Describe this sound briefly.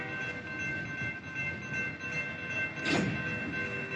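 Freight train of gondola cars rolling through a grade crossing, wheels rumbling and clicking over the rail joints, while the crossing bell rings steadily. A train horn sounds in the long, long, short, long crossing pattern.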